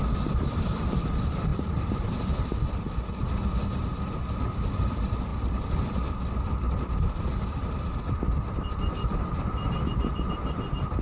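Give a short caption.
Motorcycle running steadily at highway speed, with a constant rush of wind over the camera microphone and a steady whine.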